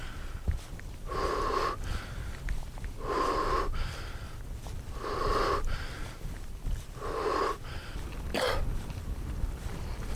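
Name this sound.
breathing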